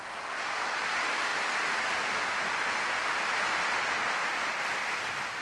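Concert audience applauding after the final chord of an orchestral overture, swelling up within about a second and fading out near the end.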